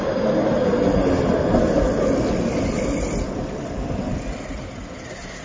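A passing vehicle's noise, swelling to its loudest about one and a half seconds in and then fading away.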